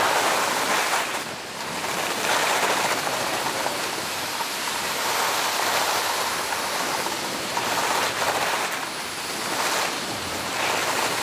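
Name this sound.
skis on snow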